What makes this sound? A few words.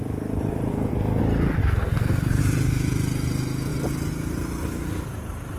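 vehicle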